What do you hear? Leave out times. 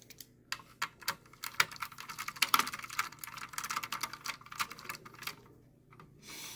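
Hand screwdriver driving small screws into a mini PC's cooling fan mount.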